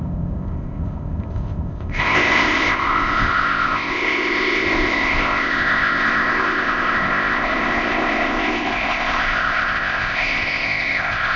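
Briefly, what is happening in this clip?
Corded reciprocating saw (Sawzall) running and cutting, its blade sawing through the glued joint and nails between the particle-board floor and the rim joist.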